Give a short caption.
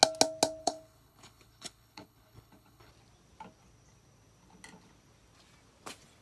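Metal spatula knocking and scraping on a cooking pan.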